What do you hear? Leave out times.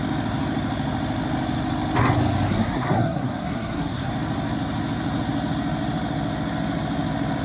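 Komatsu PC120 excavator's diesel engine running steadily while the boom and arm are worked.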